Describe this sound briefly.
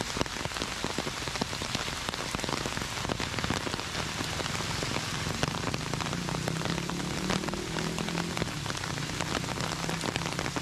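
Steady rain falling and pattering on surfaces.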